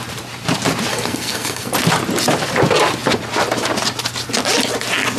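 Rustling and scattered knocks of a backpack and papers being handled and packed, in a series of short irregular bursts, busiest about two and a half seconds in.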